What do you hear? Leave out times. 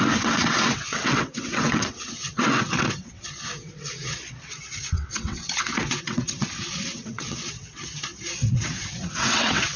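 Hands crushing wet sand-and-cement balls, which crumble into grit with an irregular gritty crunching and crackling.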